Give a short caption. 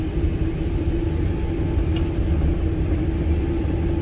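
Boeing 787-9 airliner cabin noise.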